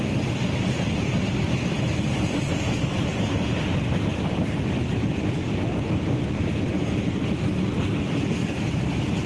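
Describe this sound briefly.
Freight train of open-top goods wagons rolling past close by on the track, a steady loud rumble and rattle of its wheels and wagons on the rails.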